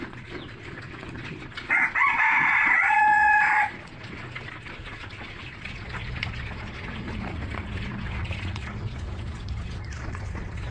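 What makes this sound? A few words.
rooster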